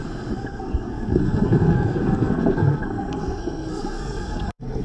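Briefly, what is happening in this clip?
Underwater sound picked up by a scuba diver's camera.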